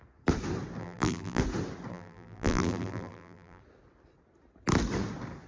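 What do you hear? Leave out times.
Funke Gigante Strobe-Dahlias 19-shot, 38 mm calibre F3 firework battery firing its shots.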